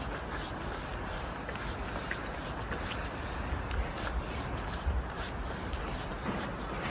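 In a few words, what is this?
wind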